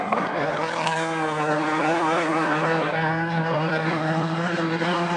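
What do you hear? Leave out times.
Racing engines of two Volkswagen Golf stock cars of the 1660 Modifieds class, held at high revs as the cars run close together.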